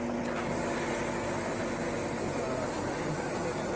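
Crowd chatter over the steady sound of a backhoe loader's diesel engine running, with a constant rushing noise underneath.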